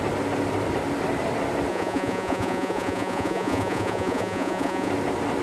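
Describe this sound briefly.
Metal lathe running steadily under load while an M20x2.5 tap, clamped in the tool post as the cutting tool, cuts a thread into the turning bar.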